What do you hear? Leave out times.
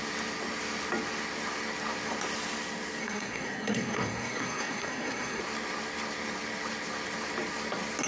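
Caramel sauce sizzling and bubbling in a stainless steel saucepan while a wooden spoon stirs it, with a steady hiss and scattered sharp knocks as the spoon hits the pan's side.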